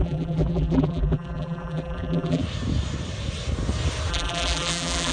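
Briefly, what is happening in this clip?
Airliner on final approach passing low overhead.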